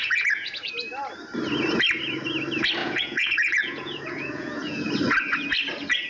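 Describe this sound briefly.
A chorus of several caged songbirds singing and calling over one another: dense chirps and whistled phrases, scattered with sharp clicks.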